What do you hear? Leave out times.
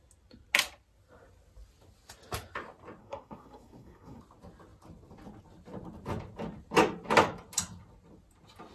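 Irregular clicks, knocks and rattles of a screwdriver working out the screws at the bottom of a commercial washing machine's front panel.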